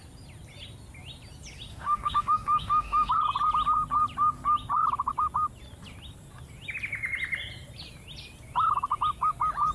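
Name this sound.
zebra dove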